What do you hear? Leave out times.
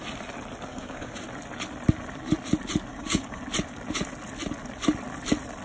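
Pot of pork caldereta stew at a boil, with thick bubbles plopping and popping irregularly over a low hiss.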